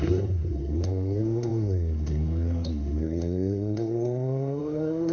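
Benelli 600i's 600 cc inline-four engine being revved through its twin exhaust. The pitch rises and falls twice, then climbs steadily through the last three seconds, with a few sharp clicks scattered through it.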